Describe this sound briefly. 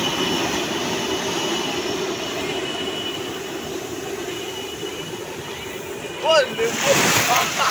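A jet aircraft passing overhead.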